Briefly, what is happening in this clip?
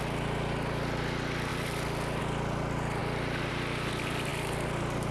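A walk-behind string trimmer mower's 149cc Kohler XT675 single-cylinder engine running steadily under load while the spinning trimmer line cuts through thick, high weeds.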